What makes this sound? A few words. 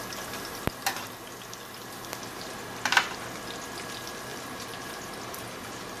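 frying food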